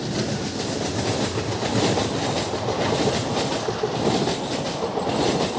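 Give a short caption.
ICF passenger coaches rolling past at a sedate pace, their wheels clicking in a steady rhythm over a continuous rumble.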